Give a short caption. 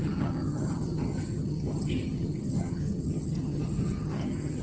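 A cat chewing crunchy biscuits.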